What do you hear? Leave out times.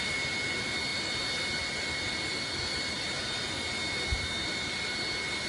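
Jet airliner engines running at high power: a steady jet roar with high whining tones.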